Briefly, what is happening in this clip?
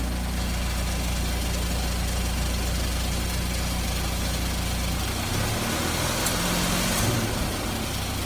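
Jeep CJ5 engine running, with new spark plugs and a new valve cover gasket.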